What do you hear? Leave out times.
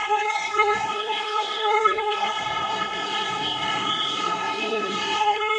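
Several car horns held down together in a continuous steady blare.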